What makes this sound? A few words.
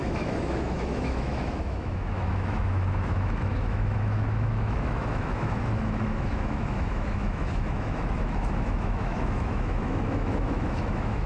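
siren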